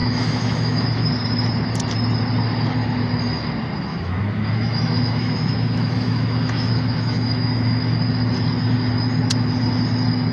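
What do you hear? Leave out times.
A steady low mechanical hum with a faint high whine above it.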